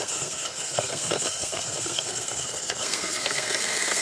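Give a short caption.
Small electric RC crawler's motor and gearbox whining high-pitched as the truck drives.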